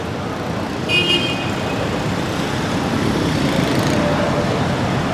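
Steady road traffic noise from passing vehicles, with a brief horn toot a little over half a second in.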